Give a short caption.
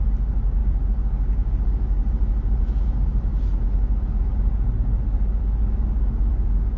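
Car road and engine noise heard from inside the cabin: a steady low rumble whose tyre hiss fades as the car slows to a stop at a traffic light, with a couple of sharp clicks while it waits.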